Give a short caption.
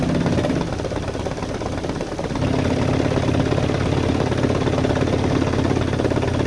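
An older vehicle's engine idling steadily as it warms up after a cold start, heard from inside the cabin.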